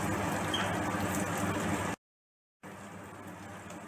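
Thick curry gravy simmering and bubbling in a metal kadhai as milk is poured into it. The sound drops out completely for a moment about two seconds in, then comes back quieter as the gravy is stirred with a wooden spatula.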